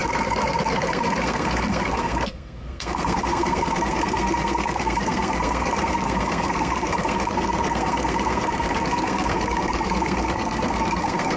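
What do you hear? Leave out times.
Air compressor motor inside an old jump-starter box, running with a rapid mechanical chatter; the motor is tight after having been seized.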